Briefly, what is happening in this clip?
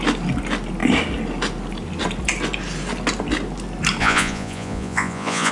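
Utensils clinking and scraping on plates while snow crab meat and rice are picked at and scooped.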